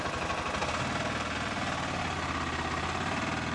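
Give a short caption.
Arctic Cat Prowler 700 XTX utility vehicle's engine idling steadily, close by.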